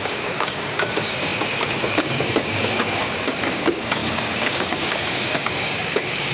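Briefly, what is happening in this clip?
Steam locomotives on the 15-inch-gauge Romney, Hythe & Dymchurch Railway hiss steadily as they stand in steam.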